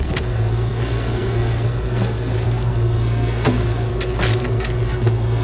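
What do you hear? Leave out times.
Kubota KX040-4 mini excavator's diesel engine running steadily under load, powering a hydraulic forestry mulcher head that shreds briars and brush. Over the steady hum come constant sharp ticks and cracks of wood debris hitting the head.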